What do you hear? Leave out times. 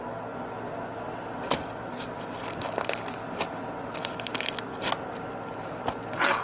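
Handling noise of small objects moved close to the microphone.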